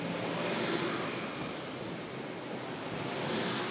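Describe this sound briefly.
Metro-North electric multiple-unit commuter train passing close by.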